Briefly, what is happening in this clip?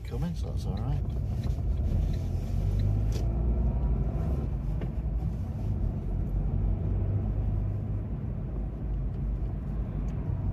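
Car engine and road noise heard from inside the cabin while driving, a steady low drone.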